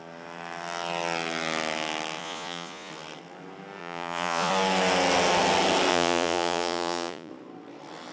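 Four-stroke racing Vespa scooters passing at high revs, their engine pitch rising and falling as they go by. A second, louder close pass about four and a half seconds in cuts off suddenly near the end.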